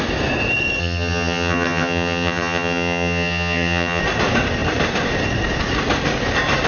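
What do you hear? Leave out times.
Freight train cars rolling past at close range.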